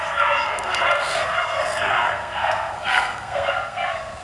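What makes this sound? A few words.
beagle pack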